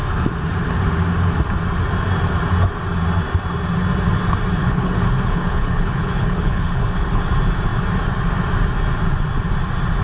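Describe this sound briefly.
Steady loud noise inside the cockpit of a Eurofighter Typhoon in low-level flight: its twin jet engines and the air rushing over the canopy.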